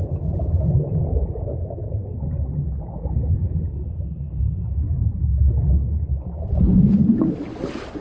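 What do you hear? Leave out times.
Deep rumble that swells and wavers.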